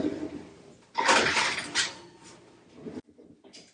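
An oven door being handled and a metal baking sheet of cookies pulled out over the oven rack: a few clatters and scrapes, the loudest a little over a second in.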